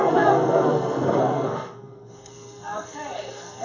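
Handheld kitchen blowtorch running with a steady, loud hiss that cuts off suddenly about two seconds in. Faint voices follow.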